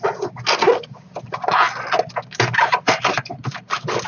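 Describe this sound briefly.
Foil trading-card pack wrappers crinkling and tearing as a box of 2019 Panini Prestige football packs is opened and a pack is ripped open.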